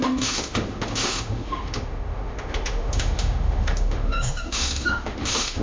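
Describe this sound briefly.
Ratchet wrench clicking as it backs off the threaded rods of a coil-spring compressor, releasing the spring onto a new front strut.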